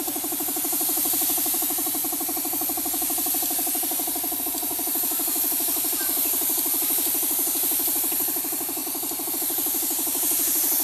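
Air compressor running steadily with a fast pulsing drone, along with the hiss of a siphon-feed spray gun spraying a finish coat.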